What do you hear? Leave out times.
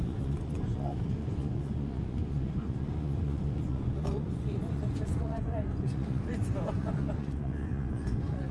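Steady cabin noise inside an Airbus A320-family airliner on its landing approach: a constant low rumble of engines and airflow, with faint passenger voices beneath it.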